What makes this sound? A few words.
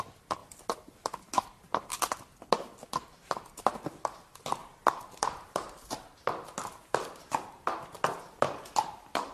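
horse hooves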